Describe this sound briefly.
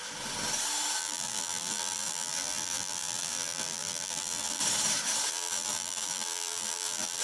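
Electric motor and gearbox of a WPL D-42 RC van running steadily at full throttle with a whine, its tyres spinning in place against the table in a burnout attempt.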